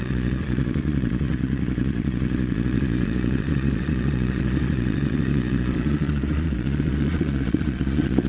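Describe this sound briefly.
Triumph Scrambler 900's parallel-twin engine running steadily as the motorcycle rolls slowly, heard close up from the rider's seat inside a concrete underground car park.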